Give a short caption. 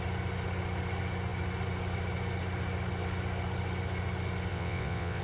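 MARC commuter train's diesel locomotive idling while the train stands at the platform: a steady, unchanging low drone.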